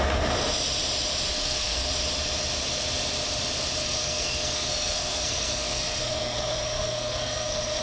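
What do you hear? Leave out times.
TIG welding arc hissing steadily as joints in a tube handrail are welded.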